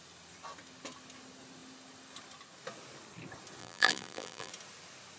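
Recoil-starter housing of a Honda GX390 engine being handled and seated back onto the engine: a few light clicks and knocks, the loudest a sharp clack about four seconds in followed by two or three smaller ones.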